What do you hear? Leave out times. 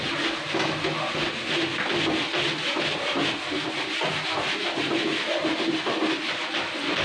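Whiteboard being wiped clean with a cloth: continuous, irregular back-and-forth rubbing strokes of fabric on the board.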